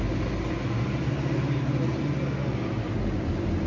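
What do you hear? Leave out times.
Scania OC09 inline six-cylinder diesel of a Scania K250UB city bus running, heard from inside the bus. The engine note rises and falls as it works.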